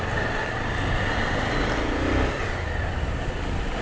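Motorcycle riding in slow, congested traffic: its engine running under steady road and traffic noise.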